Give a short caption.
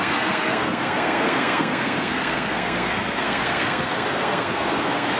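Steady road traffic: cars and a van passing close by, with a continuous mix of tyre and engine noise.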